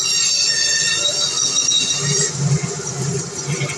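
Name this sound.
band saw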